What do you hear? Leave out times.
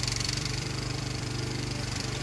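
The Jansen MB-300 mini backhoe's engine runs steadily while its hydraulic bucket digs into soil, with a few scattered clicks and knocks.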